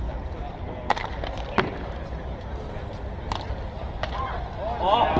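Bike polo mallets clacking: four sharp knocks spread over a few seconds, over a steady low wind rumble on the microphone. A voice calls out near the end.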